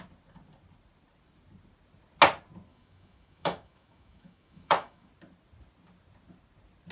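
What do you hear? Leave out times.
Hand tools clicking and knocking during crankshaft-bearing extraction on a moped engine.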